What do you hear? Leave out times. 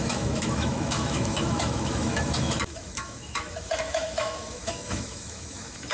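A metal spatula scraping and tapping on a large flat griddle (tawa) as egg and chopped vegetables are scrambled and fried, over a sizzle.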